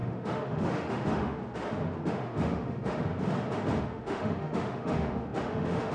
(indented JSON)
{
  "title": "Av. Francia, Valparaíso - Batucada rehearsal in Valparaiso",
  "date": "2015-11-18 17:00:00",
  "description": "On Francia Avenue in Valparaiso, a batucada band is rehearsing inside a hangar... I record them from the entrance of the place.",
  "latitude": "-33.05",
  "longitude": "-71.61",
  "altitude": "84",
  "timezone": "America/Santiago"
}